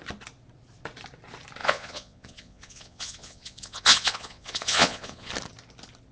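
Foil trading-card pack wrapper being torn open and crinkled by hand, in irregular crackling bursts, loudest about three and a half to four and a half seconds in.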